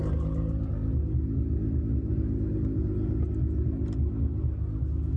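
A car engine running at a steady speed, its low even note holding without rising or falling, with one brief click about four seconds in.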